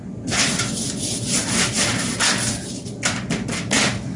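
Gloved hands rubbing dry seasoning into a rack of pork baby back ribs on a foil-lined baking pan: soft rustling and scraping, with the aluminium foil crinkling. A few short sharp crackles come near the end, the loudest about four seconds in.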